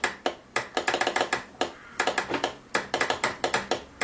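A Morse telegraph straight key being tapped by hand, its lever clicking quickly against its contact in uneven bursts with short pauses between them. The key makes bare mechanical clicks with no beep tone.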